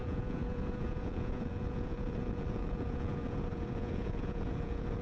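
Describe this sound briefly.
Sport motorcycle engine pulling at highway speed, its pitch climbing slowly.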